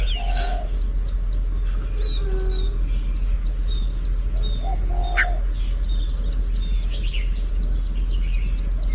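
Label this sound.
birds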